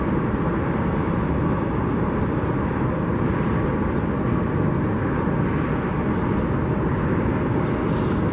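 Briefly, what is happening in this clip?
Steady, distant rumble of jet aircraft engines across an airport, with no change in pitch or level.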